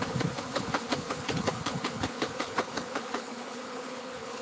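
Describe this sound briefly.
Honeybees buzzing in a steady hum as a package colony is shaken out into a hive body.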